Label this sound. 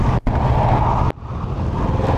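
motorcycle engine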